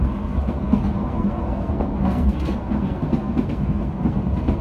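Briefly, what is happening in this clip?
Toyama Chiho Railway electric train running along the main line, heard from on board: a steady rumble of wheels on rail with a low hum and scattered clicks of the wheels over rail joints.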